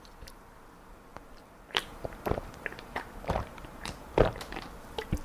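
Gulping beer from a can held close to the microphone: a series of short swallows with small throat and mouth clicks, starting about two seconds in.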